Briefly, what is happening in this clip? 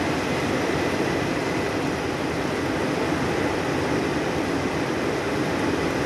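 Heavy tropical downpour: rain falling steadily on foliage and ground, an even, unbroken hiss.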